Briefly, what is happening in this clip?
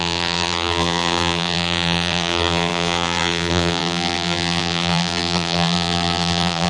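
Two two-stroke chainsaws, a Husqvarna 395 XP and a Stihl, cutting felled teak logs. The engines rev up and fall back again and again as the chains bite and are eased off, with the two saws' pitches overlapping.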